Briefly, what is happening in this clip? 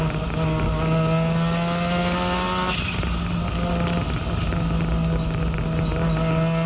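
Mazda FD3S RX-7 race car's twin-rotor rotary engine heard from inside the cabin under hard acceleration, the revs climbing in long sweeps and dropping sharply at each upshift.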